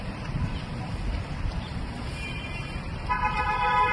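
Low rumble of wind buffeting the microphone, then about three seconds in a vehicle horn starts and holds a steady, unbroken tone.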